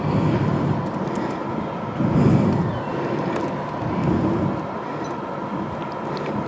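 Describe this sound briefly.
Room tone of a hall through the talk's microphone: a steady low rumble with a thin steady hum, and scattered soft laptop keyboard clicks as a command is typed.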